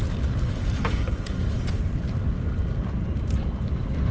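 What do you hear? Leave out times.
Steady low rumble of wind on the microphone, with a few light clicks and knocks of fishing tackle being handled.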